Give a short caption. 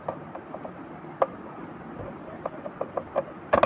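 Light clicks and taps of a plastic toy RC car's chassis being handled.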